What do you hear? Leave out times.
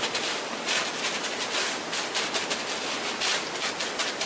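Fingers patting and pressing a soap-soaked wool-fibre heart on bubble wrap: faint, quick, soft wet crackling and squishing. This is the wet-felting stage, where gentle patting makes the loose wool fibres begin to cling together.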